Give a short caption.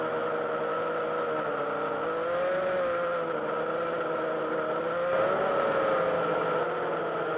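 Drone's electric motors and propellers whining steadily, heard through the camera on board.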